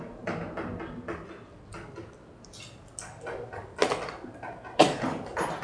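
Chalk tapping and scratching on a blackboard as characters are written, in irregular short strokes, the loudest taps a little past the middle.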